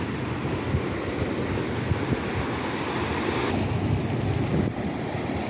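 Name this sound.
ocean waves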